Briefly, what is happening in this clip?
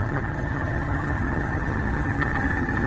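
Car engine and traffic noise heard from inside the cabin.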